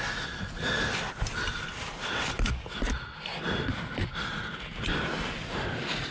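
A climber's heavy, effortful breathing while struggling up a rock chimney with a pack on. A few sharp knocks come between about two and a half and five seconds in.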